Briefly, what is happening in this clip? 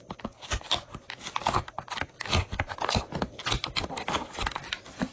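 Thin clear plastic mould tray crinkling and crackling as it is flexed by hand and soft clay pieces are pulled out of its cells. The crackles come irregularly and closely spaced.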